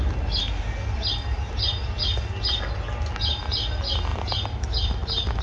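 A small bird chirping over and over: short high chirps at an even pace of about two to three a second, over a steady low hum.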